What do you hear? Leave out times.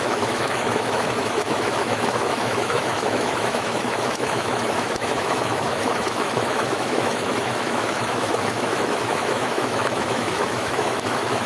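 Steady rush of a flowing stream, unbroken and even.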